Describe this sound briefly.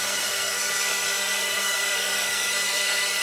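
Compact 300-watt craft heat gun running, its small fan giving a steady hiss with a high whine. The tone shifts slightly a few times.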